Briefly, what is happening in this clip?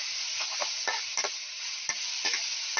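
Pork stir-frying in a steel wok: a steady sizzle with the metal spatula scraping and clinking against the pan.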